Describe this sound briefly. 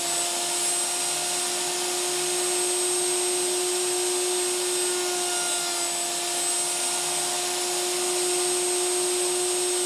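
Table-mounted wood router running steadily at high speed as a wooden shelf blank is pushed into the spinning bit for cross cuts.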